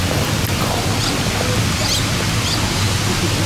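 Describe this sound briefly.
Several short, high-pitched animal chirps come and go over a steady low outdoor rumble.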